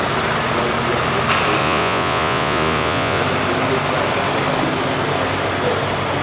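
Turbocharged International pulling tractor's engine idling steadily.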